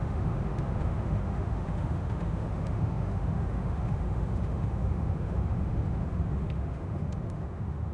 île Percée, Moëlan-sur-Mer, France - Ile Percée NW
Little animals in the water and rocks, Zoom H6